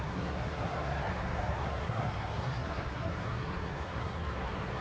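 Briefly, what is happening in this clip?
Steady roar of traffic on the nearby interstate highway.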